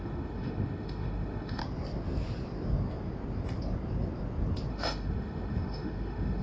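A few faint computer mouse clicks over a low steady background hiss, with one sharper, louder click about four and a half seconds in.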